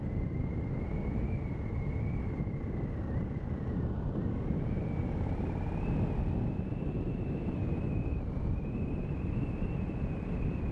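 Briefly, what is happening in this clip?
Cruiser motorcycle under way: the engine running steadily over dense low road and wind noise.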